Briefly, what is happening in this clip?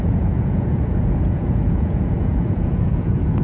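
Steady cabin noise of a Boeing 737-800 airliner in flight on descent: a deep, even rumble of engines and airflow with a faint steady hum above it.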